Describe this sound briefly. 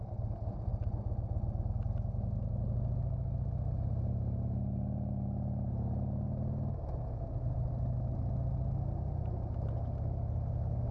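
Motorcycle engine idling steadily.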